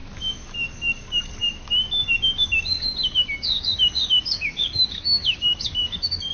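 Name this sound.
songbird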